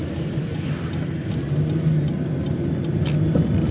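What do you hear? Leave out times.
Car on the road.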